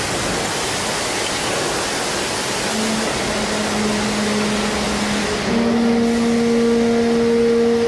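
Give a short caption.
Steady machinery noise on a CRT television production line, an even hiss-like din.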